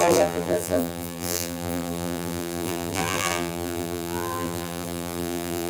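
A few short clinks of steel kitchen utensils being handled, about one and a half and three and a half seconds in, over a steady low background noise; a voice briefly at the very start.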